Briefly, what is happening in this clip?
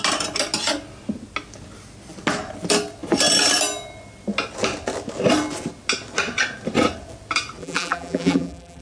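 Metal tire irons clinking and scraping against a motorcycle's spoked wheel rim as they are leapfrogged around it, levering the tire bead off the rim. The clicks are sharp and irregular, with a couple of longer scrapes as the bead is pulled over the rim.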